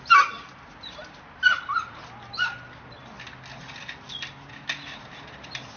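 A dog giving four short, high-pitched cries: a loud one right at the start, then three more about a second and a half to two and a half seconds in. A few faint ticks follow.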